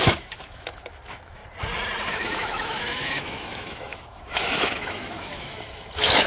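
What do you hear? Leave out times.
ECX AMP MT 1/10-scale 2WD RC truck driving, its electric motor whining up and down in pitch as it speeds up and slows, tyres scrubbing on concrete and snow.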